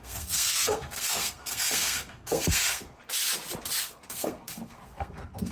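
Stiff broom or scrub brush scrubbing a wet, soapy concrete floor in repeated short strokes, with one sharp knock near the middle.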